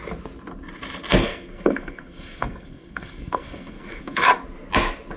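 Kitchen knife chopping carrots on a plastic cutting board: a handful of separate knife taps against the board, the loudest about a second in and near the end.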